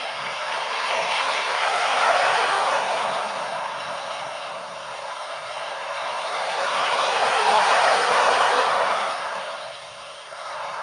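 Small waves washing up onto a sandy beach and drawing back: a hiss of surf that swells twice, about one and a half seconds in and again about seven and a half seconds in, dips briefly near the end, then builds again.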